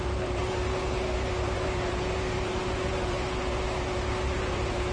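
Steady machine hum: a constant mid-pitched tone over a low rumble and hiss, unchanging throughout.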